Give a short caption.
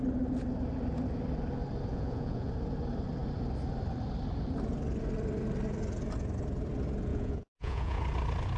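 Light helicopter's engine and main rotor running on the ground after landing, heard from inside the doors-off cabin.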